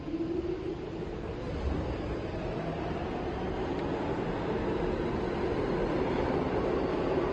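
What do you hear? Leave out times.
New York City subway train running through a station.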